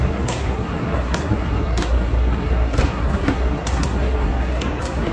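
Metal spoon and fork clicking and scraping against a plate of fried noodles: scattered light clicks, irregular, about one or two a second, over a steady low hum.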